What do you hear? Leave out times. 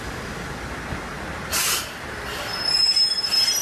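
An Aizu Railway AT-700 diesel railcar arrives at a station. Its engine rumble and wheel noise build as it approaches, with wheels clicking over rail joints.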